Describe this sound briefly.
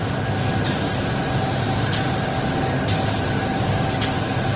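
DeVilbiss SRi Pro Lite gravity-feed spray gun hissing as it sprays a coat of clear leather lacquer.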